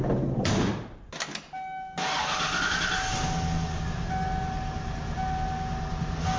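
A few knocks and thuds, then a steady warning tone. About one and a half seconds in, the 1995 Ford F-150's 5.8-litre (351) V8 starts and settles into a steady idle, still a little shaky.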